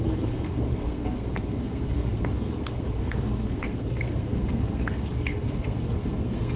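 Tabby cat chewing a homemade tuna-and-gelatin gummy bear treat: irregular small wet clicks and smacks of its mouth over a steady low hum.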